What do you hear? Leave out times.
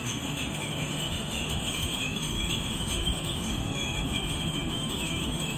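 Dozens of Japanese glass wind chimes (furin) ringing together in the wind: a continuous, dense high tinkling.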